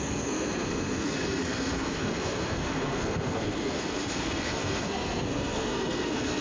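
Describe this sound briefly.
Metra stainless-steel bilevel passenger cars passing at speed: a steady, loud rumble and rattle of wheels on the rails.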